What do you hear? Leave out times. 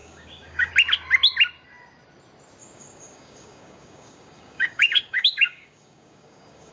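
Caged stripe-throated bulbul (merbah lekir) calling as a decoy.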